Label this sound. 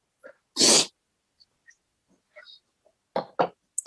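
knock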